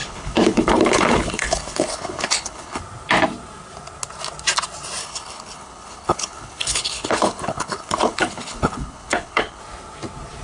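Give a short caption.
Irregular knocks, clicks and clatter of an Aeropress coffee maker's plastic parts and a mug being handled and set down on a wooden counter, a dozen or so separate bursts with quiet stretches between.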